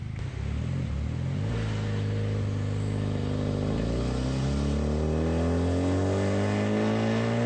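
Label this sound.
car engine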